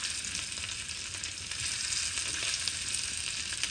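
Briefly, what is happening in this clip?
Small boiled potatoes shallow-frying in oil in a frying pan over a low gas flame: a steady sizzle with light crackling.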